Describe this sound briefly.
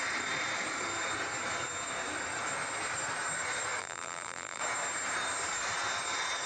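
Sound-equipped HO-scale RTG gas-turbine train models in multiple unit, their onboard sound systems playing a steady simulated traction-turbine rush with a thin high whistle on top as the trains run at speed.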